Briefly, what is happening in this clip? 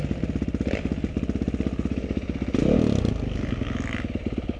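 Dirt bike engine idling steadily close by.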